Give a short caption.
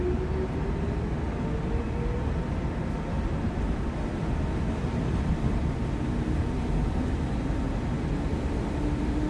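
Hanshin 8000 series electric train running: a steady rumble of wheels on rail.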